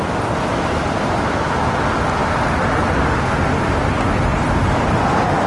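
City street traffic noise: a steady wash of cars on the road.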